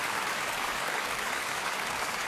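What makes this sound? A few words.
audience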